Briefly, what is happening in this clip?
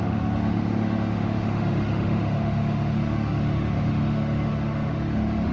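Ferrari 360 Spider's 3.6-litre V8 idling steadily.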